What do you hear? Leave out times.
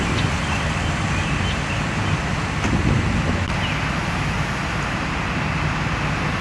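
Fire trucks' engines running steadily at the scene.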